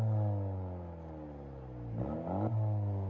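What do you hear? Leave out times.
2019 Honda Civic Si's 1.5-litre turbocharged four-cylinder, muffler deleted and fitted with quad tips, revved.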